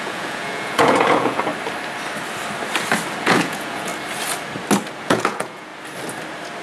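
Plastic tub knocking against a wheelie bin as rubbish is tipped into it, with rustling. There is a loud clatter about a second in, then more knocks and thumps around three seconds, and sharp knocks near five and five and a half seconds.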